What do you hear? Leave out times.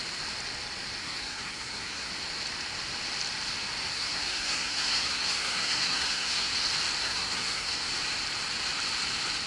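Whitewater rapids rushing around a kayak.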